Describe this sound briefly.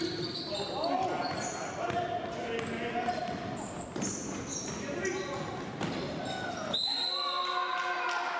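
Live sound of an indoor basketball game: the ball bouncing, sneakers squeaking on the hardwood and players' indistinct shouts, all echoing in the gym.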